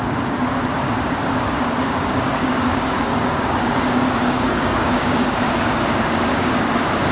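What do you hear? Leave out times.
Montreal Metro MPM-10 Azur rubber-tyred train approaching through the tunnel and pulling into the station. It grows steadily louder.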